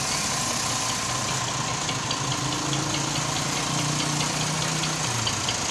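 Tractor engine running at low revs as it moves a trailer chassis; the engine note rises a little in the middle and drops back about five seconds in.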